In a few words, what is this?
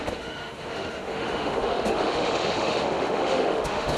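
variometer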